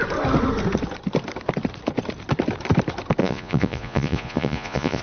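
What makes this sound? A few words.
horse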